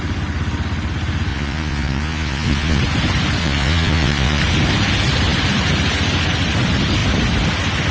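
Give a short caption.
Traffic wading through a flooded road in heavy rain: bus and motorcycle engines running, tyres splashing through standing water, and a steady hiss of rain.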